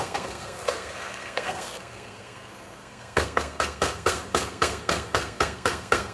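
A few scattered knocks, then a quick, even run of about a dozen sharp knocks, some four a second, over the last three seconds.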